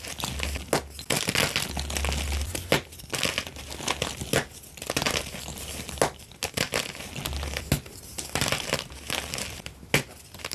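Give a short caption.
Blocks of gym chalk being snapped and crushed by hand: an irregular run of sharp snaps and crunches over a continuous crumbling crackle of breaking chalk.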